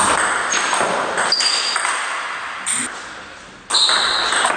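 Table tennis rally: a celluloid-type ball is struck by rubber-faced bats and bounces on the table, making a string of sharp, irregularly spaced clicks. Some of the clicks are followed by a short, high ping.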